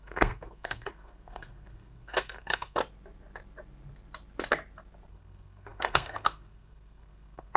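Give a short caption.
Scattered small clicks and taps of laptop RAM modules being handled and pressed into their memory slots.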